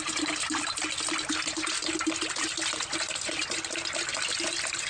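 Isopropyl alcohol pouring steadily from a plastic quart bottle into a glass jar partly filled with glycerin, with a continuous splashing, gurgling fill sound.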